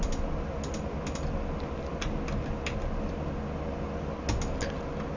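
A few faint, irregular computer mouse and keyboard clicks against quiet room tone with a faint steady hum.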